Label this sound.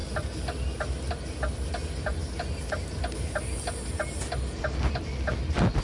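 hazard flasher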